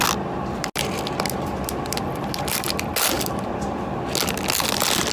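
Crinkly plastic snack wrapper being handled and torn open, in irregular crackles, with the loudest clusters a little past the middle and again near the end.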